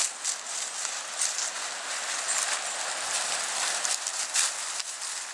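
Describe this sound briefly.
Dry fallen leaves and brush crunching and rustling underfoot as a dog and a walker move through deep leaf litter, with irregular crackles.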